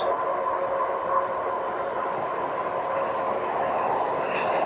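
A 2018 Rad Power RadMini fat-tyre electric bike ridden at about 23 mph: a steady hum from its hub motor and tyres on the asphalt, with a faint steady whine in it.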